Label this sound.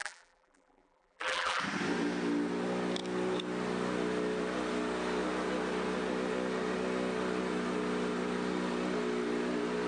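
motorcycle engine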